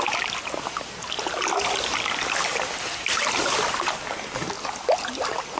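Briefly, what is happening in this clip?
Canoe paddle strokes in calm water.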